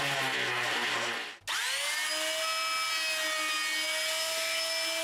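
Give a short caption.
Electric random orbital sander running on a wooden block with a steady whine.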